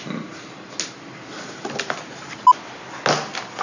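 Aluminium laptops being set down on a hard tabletop: scattered light knocks and thuds, two heavier knocks near the end, and a single very short, bright ping past the middle that is the loudest sound.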